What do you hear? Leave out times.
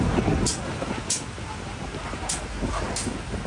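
Pork ribs sizzling on a wire grill over charcoal.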